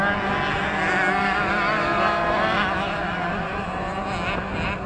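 Several 65cc two-stroke motocross bikes racing, their engines revving up and down with constantly shifting pitch; the sound eases slightly in the second half.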